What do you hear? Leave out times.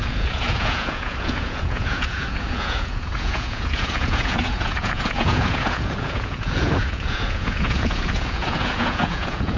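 Mountain bike descending a rough dirt and rocky singletrack: tyres running over dirt and stones with constant knocks and rattles from the bike over bumps, under a heavy low wind rumble on the camera microphone.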